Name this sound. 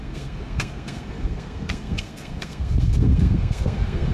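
wind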